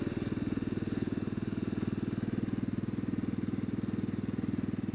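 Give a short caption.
1965 Wheel Horse 875 garden tractor's 8-horsepower engine running steadily while the tractor is driven on its hydrostatic transmission.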